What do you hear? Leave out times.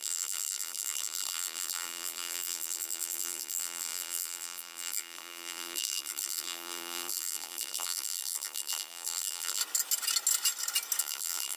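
Ratcheting wrench clicking in quick runs as bolts are turned out of a steel exhaust header flange, with light clinks of metal on metal.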